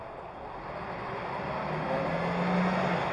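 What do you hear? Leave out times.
A motor vehicle passing.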